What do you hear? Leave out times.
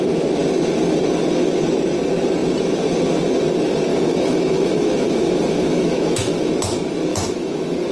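Hand hammer striking red-hot mild steel on an anvil.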